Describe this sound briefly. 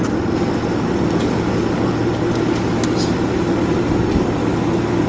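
Steady low background hum and murmur, with a few faint high clicks.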